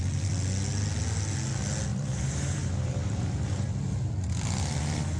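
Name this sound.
car engine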